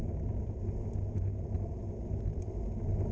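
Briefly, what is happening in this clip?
Steady wind noise on the camera microphone of a gravel bike descending a dirt road at about 20 mph, with the 43 mm Panaracer GravelKing SK tyres running over loose gravel and frequent small clicks and rattles from stones and the bike.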